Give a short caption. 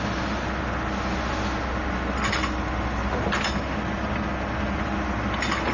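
Excavator engine running steadily while the hydraulic tilt quick coupler swings the bucket, with a few sharp metallic clicks and knocks from the moving attachment.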